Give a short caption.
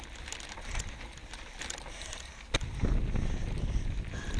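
Wind buffeting the microphone of a bike-mounted camera riding over a dirt track: a rumbling noise that swells and drops, with a few sharp knocks along the way.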